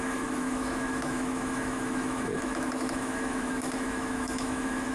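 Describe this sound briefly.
Small front-panel push-buttons on a 2-metre (144 MHz) power amplifier clicking lightly as they are pressed, several scattered clicks, over a steady low hum.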